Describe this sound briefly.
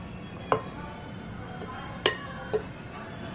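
Steel spoon stirring wheat flour in a glass bowl, clinking against the glass about a dozen times at irregular intervals, some clinks ringing briefly.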